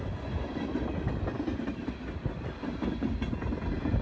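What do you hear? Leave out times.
Freight train of tank cars rolling past close by: steel wheels steadily clicking and rumbling over the rails, with no let-up.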